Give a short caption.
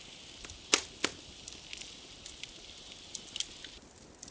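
Corn cob pieces being pushed onto wooden skewers, with a few soft knocks.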